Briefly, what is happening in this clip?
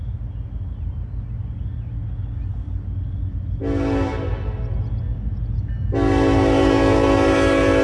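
Nathan K5LLA five-chime locomotive air horn on Union Pacific locomotives sounding for grade crossings: a short blast.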